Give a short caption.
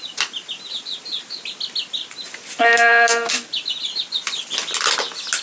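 Young chickens peeping in a quick run of soft, high chirps.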